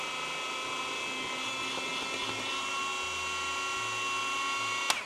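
Electric food processor running steadily, its motor whining as it chops gherkins, capers and parsley into a green sauce. It stops with a click about five seconds in.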